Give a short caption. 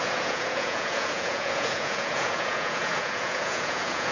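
Automated packaging line running: a steady mechanical clatter and hum from its conveyor and drive mechanism.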